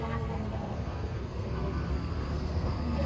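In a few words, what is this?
vehicle engine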